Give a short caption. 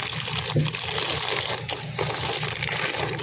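Plastic sheeting crinkling and rustling unevenly as gloved hands press and roll a burrito wrapped in it.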